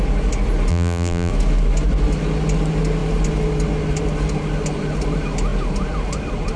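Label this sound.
car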